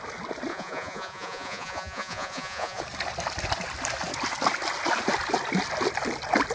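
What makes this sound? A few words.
water splashing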